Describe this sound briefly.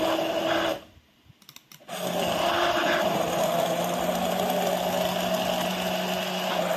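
Hand-held immersion (stick) blender blending carrot and pear juice in a tall glass.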